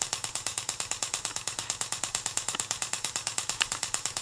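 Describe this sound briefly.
Relay-pulsed ignition coil firing a high-voltage plasma spark across a small gap.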